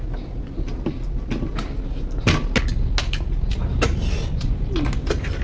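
Scattered sharp clicks of small freshwater snail shells knocking against a steel plate and against each other as snails are picked up and eaten by hand, with two louder clicks in quick succession about two and a half seconds in.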